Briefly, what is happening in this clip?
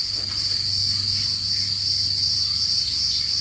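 Steady high-pitched chorus of insects singing.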